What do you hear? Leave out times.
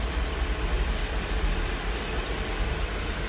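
LM-68M3 tram running, with a steady low rumble of wheels on the rails and running gear heard from inside the passenger saloon.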